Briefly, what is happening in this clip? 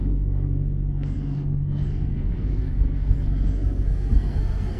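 Road traffic.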